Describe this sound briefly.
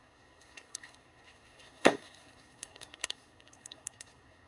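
Parts and tools being handled at a workbench: scattered light clicks and taps.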